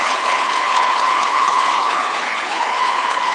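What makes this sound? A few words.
audience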